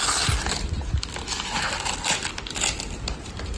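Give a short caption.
A kraft paper mailer envelope handled by hand.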